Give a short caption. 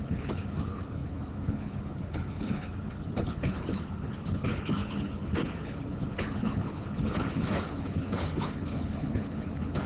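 Pak Business Express passenger coaches rolling past as the train pulls out, wheels clacking over the rail joints in an irregular run of clicks over a steady low rumble.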